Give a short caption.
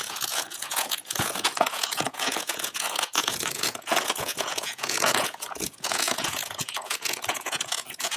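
Inflated latex 260 modelling balloons squeaking and rubbing against each other as they are twisted and a tail is wrapped round to lock the shape.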